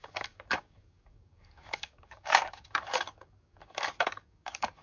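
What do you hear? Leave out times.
Plastic toy parts of a small transforming toy ambulance clicking and snapping as they are handled and folded into place: a long run of light, rapid clicks.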